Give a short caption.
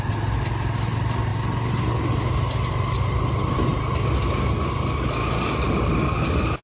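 A vehicle's engine and road noise heard from on board while riding.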